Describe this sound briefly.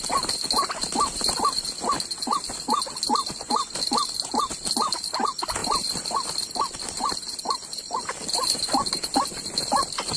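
White-breasted waterhen (dahuk) calling.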